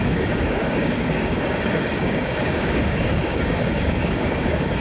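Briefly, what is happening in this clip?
Empty coal hopper cars of a long freight train rolling past at a steady speed: continuous steel-wheel-on-rail noise that holds an even level throughout.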